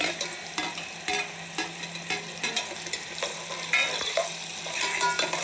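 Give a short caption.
Chopped onion frying in hot oil in a steel pot, sizzling while a steel spoon stirs and scrapes against the metal, with frequent short clicks and scrapes. A steady low hum runs underneath.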